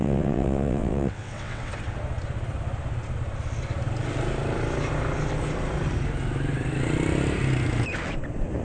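The camera-carrying motorcycle's engine running on the move, with wind and road noise; the engine note climbs as the bike accelerates through the middle. A brief sharp clatter comes about eight seconds in.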